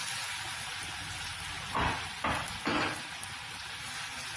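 Hot cooking oil in a kadhai sizzling steadily as handfuls of buckwheat-flour-coated raw peanuts are dropped in to deep-fry. Three sharp flares of sizzling come about two to three seconds in as more peanuts hit the oil.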